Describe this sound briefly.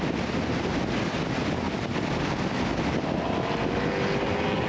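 Heavy wind rushing over the microphone with road noise from a vehicle moving at freeway speed.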